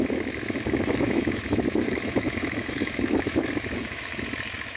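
Deutz-Fahr tractor's diesel engine running as it pulls a rotavator across the field, heard from a distance. Uneven gusts of wind on the microphone rise and fall over it.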